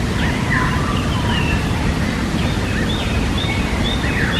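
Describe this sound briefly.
Several bush birds calling, a mix of quick chirps and short high whistles in irregular runs, over a steady low rumble.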